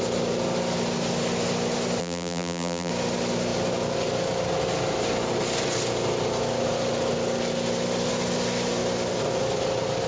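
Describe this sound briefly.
Ski boat's engine accelerating hard to pull a water skier up out of the water.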